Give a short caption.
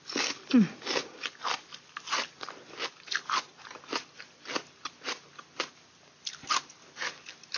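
A person eating spicy tam sua (papaya salad with rice noodles) close to the microphone: continual wet chewing, smacking and crunching of mouthfuls.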